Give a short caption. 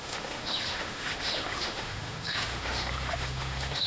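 Hands washing leafy greens in a plastic basin of water.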